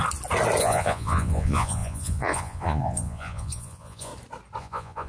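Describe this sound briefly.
Huskies and a wolf dog play-fighting at close range: irregular growls, grumbling vocal bursts and panting.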